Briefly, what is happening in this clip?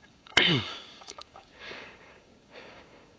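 A person breathing and sniffing.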